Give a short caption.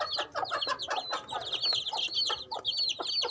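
A brood of young chicks peeping without pause, many high, short calls overlapping.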